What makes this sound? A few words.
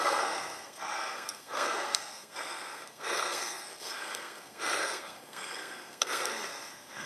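breathing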